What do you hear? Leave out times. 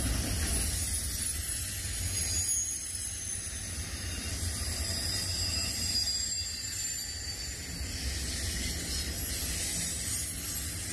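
Freight train rolling past: a steady low rumble of wheels and cars, with faint high squeals from the wheels that slowly slide down in pitch.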